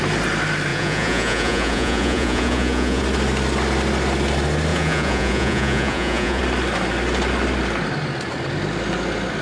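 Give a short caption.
Land Rover Discovery 2's Td5 five-cylinder turbodiesel running while the truck drives over rough dirt, heard from inside the cab, with a few short knocks and rattles.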